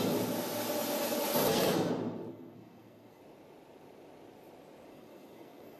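Brass band with percussion playing a loud passage that stops on a final accented hit about one and a half seconds in. The chord then dies away in the hall's reverberation, and a quiet pause follows.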